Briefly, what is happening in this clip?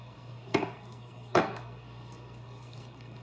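Soft, wet squishing of hands pressing and smoothing herb butter under raw turkey skin, over a steady low hum.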